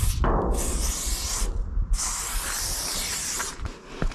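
Aerosol spray-paint can hissing in three bursts with short breaks between them, the last one the longest, as it lays down lines of paint.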